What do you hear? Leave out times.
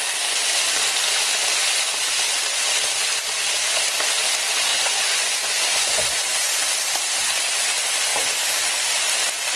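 Pork and mushrooms sizzling on a round, slotted Korean barbecue grill plate.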